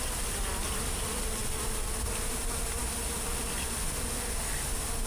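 A flying insect, such as a fly or bee, buzzing near the microphone in a steady, slightly wavering hum, over a low rumble.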